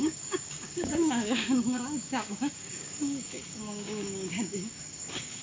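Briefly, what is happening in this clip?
Insects droning in a steady high-pitched whine.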